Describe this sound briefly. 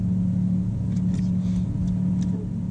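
Boat motor running steadily with an even low hum, with a few faint clicks over it.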